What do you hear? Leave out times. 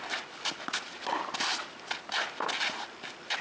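Tennis rally.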